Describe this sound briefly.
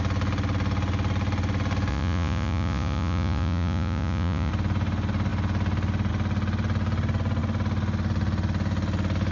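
Small wooden motorboat's engine running steadily while under way: a constant low drone with several steady overtones.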